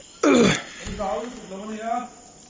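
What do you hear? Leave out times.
Crickets trilling steadily at a high pitch.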